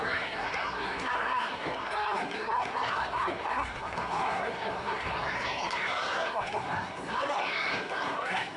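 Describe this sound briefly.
Many spectators' voices overlapping outdoors, talking and calling out at once, with no single voice standing out.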